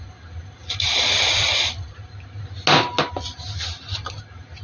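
One burst of aerosol spray hissing for about a second. About two seconds later a sharp knock, the loudest sound here, followed by a few lighter clicks as the spray can is set down on the table.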